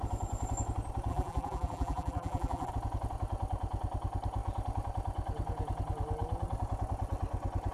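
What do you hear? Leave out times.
Royal Enfield Himalayan's 411 cc single-cylinder engine running at low revs, with a steady, even, rapid beat.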